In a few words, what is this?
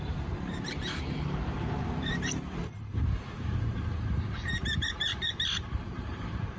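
squirrel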